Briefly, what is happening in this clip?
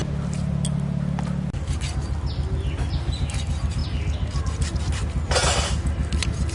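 A small engine running nearby, a low steady drone that shifts in pitch a couple of times.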